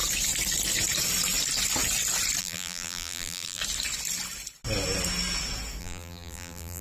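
Tap water running and splashing over raw chicken pieces as hands rub them clean in a stainless steel sink; the stream is loudest in the first half. It breaks off abruptly about five seconds in, leaving quieter sound.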